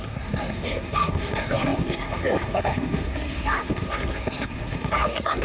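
A group of young children shouting and calling out in high voices while chasing a soccer ball, with scattered dull thuds of running feet and the ball being kicked.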